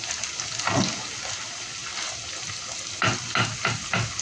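Potato pancakes frying in hot oil in a pan, a steady sizzle. From about three seconds in, a quick run of five or so sharp clicks as a spoon shapes fresh potato batter in the pan.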